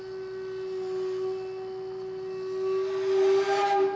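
One long held note on a jinashi shakuhachi (Japanese bamboo flute), swelling louder and breathier near the end.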